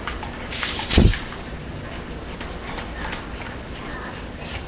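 A short hiss, then a loud sudden burst of escaping compressed air about a second in, as the HPA air cylinder is unscrewed from the Tippmann Omega airsoft rifle and the trapped high-pressure air vents. Faint clicks of handling follow.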